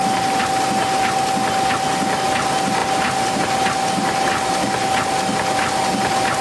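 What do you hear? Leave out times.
Tymi Ustar-102 UV spot coating machine running, a steady loud mechanical noise with a constant whine and a regular, rapid clicking as sheets are fed through.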